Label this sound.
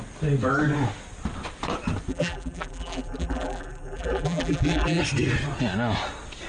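people crawling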